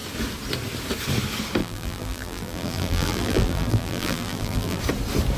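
Outdoor ambience: a low, steady rumble with faint sharp clicks scattered irregularly through it.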